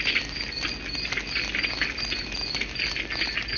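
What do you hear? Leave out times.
Campfire crackling with many small sharp pops, over crickets chirping in a steady, rapid pulse.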